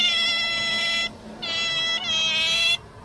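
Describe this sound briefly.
An Asian small-clawed otter giving three long, high, steady whining calls, the last one opening with a downward slide. It is a pet otter's begging whine at feeding time.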